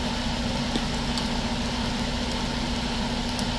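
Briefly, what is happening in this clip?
Camera drone's rotors hovering.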